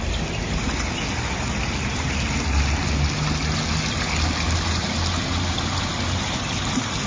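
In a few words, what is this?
stream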